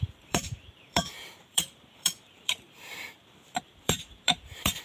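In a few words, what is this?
hammer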